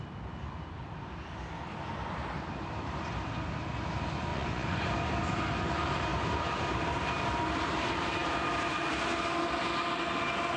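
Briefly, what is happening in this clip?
A lashup of BNSF GE diesel locomotives, led by ES44DC 7349, approaching and passing at speed at the head of a double-stack container train.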